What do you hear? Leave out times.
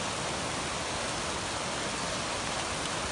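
Muddy flash-flood runoff rushing down a normally dry creek channel.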